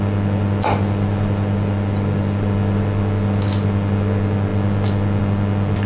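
A chef's knife striking a wooden cutting board once, sharply, while cutting a scallion, about a second in. Two fainter, softer scuffs follow later. A steady low hum runs underneath.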